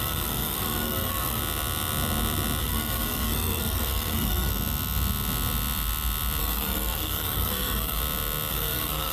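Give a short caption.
Pen-style tattoo machine with a three-round liner needle running, a steady electric hum as it draws lines.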